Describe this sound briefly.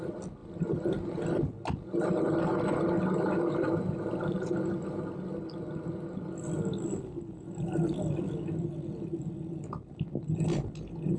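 Ambient riding noise on a Brompton Electric folding bike: a steady hum with a rushing wash of wind and road noise, broken by a few sharp clicks and rattles.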